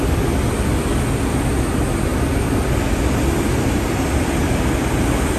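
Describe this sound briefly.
Steady rush of air in an auto-body paint booth: a gravity-feed spray gun hissing as it lays on a coat of paint, over the booth's ventilation roar.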